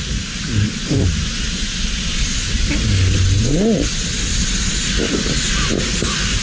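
Steady hiss of water running from a garden hose into a water-filled inflatable boat, with a few short low voice sounds, the clearest rising and falling near the middle.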